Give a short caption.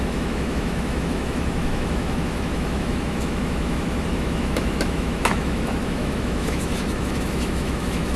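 Steady street background noise, an unbroken rumble and hiss, with a few short sharp knocks.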